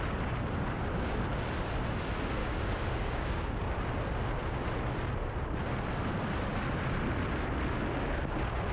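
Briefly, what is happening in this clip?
Heavy, steady wind buffeting on the microphone of a Honda PCX 160 scooter riding at highway speed, close to 100 km/h, drowning out other sound.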